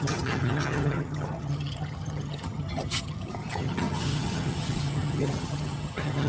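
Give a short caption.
Oil pouring in a steady stream from a container into a backhoe tank's filler opening, splashing onto the strainer inside.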